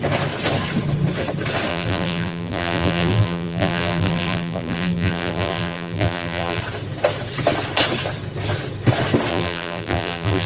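Hand squeezing wet grated coconut in a plastic basin to press out coconut milk: soft, irregular wet pattering and clicks, with one sharp click about seven and a half seconds in.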